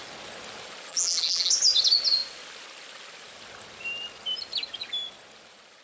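Songbirds singing outdoors over a faint steady hiss of open-air ambience. A loud cluster of quick high chirps comes about half a second in, and a shorter phrase of whistled notes and chips comes near the end, as the sound fades out.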